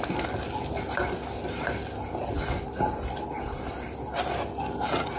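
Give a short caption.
A steel ladle stirring a yogurt-and-spice mixture in ghee in a pressure cooker, which sizzles steadily as the water from the yogurt cooks off.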